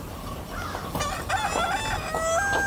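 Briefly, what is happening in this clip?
Rooster crowing.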